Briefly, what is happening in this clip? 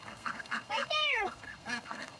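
A flock of domestic Ancona and call ducks quacking in quick, short, overlapping calls.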